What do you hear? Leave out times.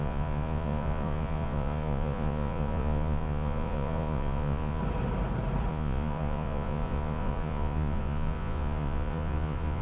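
Steady running noise of a moving electric train: a constant low rumble with a faint steady high tone over it.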